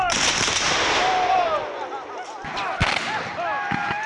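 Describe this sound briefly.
Black-powder muskets firing.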